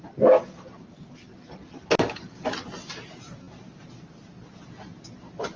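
Scattered short knocks and clatters in a room, the two loudest about half a second and one and a half seconds in, with a smaller one near the end.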